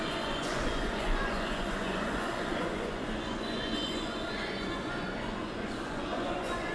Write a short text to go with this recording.
museum folkwang, essen: »eine einstellung zur arbeit«, videoinstallation von antje ehmann/harun farocki